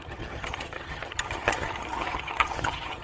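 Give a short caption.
Mountain bike ridden on a dirt trail: a steady rattle of chain, frame and tyres over the ground, with many scattered clicks and knocks.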